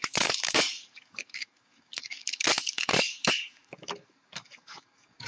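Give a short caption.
3D-printed plastic support material being snapped and broken off a printed part by hand: a run of sharp cracks and crackling snaps in irregular clusters.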